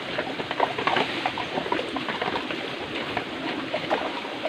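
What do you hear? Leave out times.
Shallow rocky stream trickling steadily, with many short, irregular splashes and small knocks as hands stir the water, stones and dead leaves.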